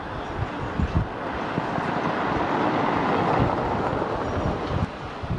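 Wind buffeting the microphone over outdoor street noise. A broad rushing sound swells for a few seconds, then drops off about five seconds in.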